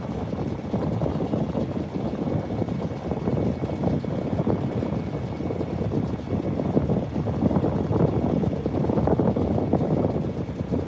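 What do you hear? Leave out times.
Wind gusting on the microphone over the low, steady idle of a semi truck's diesel engine.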